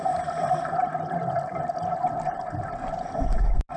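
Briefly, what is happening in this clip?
Scuba regulator breathing heard underwater.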